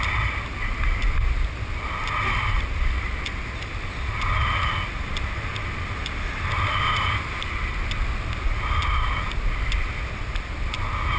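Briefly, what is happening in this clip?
Bicycle ride over rough, cracked asphalt: a steady low rumble of wind on the bike-mounted camera's microphone and of tyre noise.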